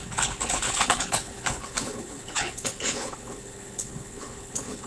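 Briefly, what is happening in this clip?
Typing on a computer keyboard.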